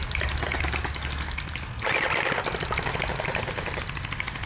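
Gel blasters firing on full auto: a fast rattle of sharp shots with the blasters' motors running, with a louder burst of noise about two seconds in.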